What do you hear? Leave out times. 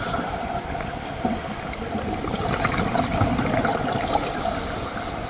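Scuba regulator exhaust bubbles from a diver breathing underwater.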